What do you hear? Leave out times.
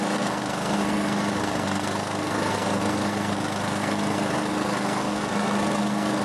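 Riding lawn mower's Briggs & Stratton engine running steadily while mowing grass.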